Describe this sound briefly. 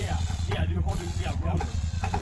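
Polaris RZR side-by-side engine running steadily at low revs with a pulsing low rumble, while people talk indistinctly over it.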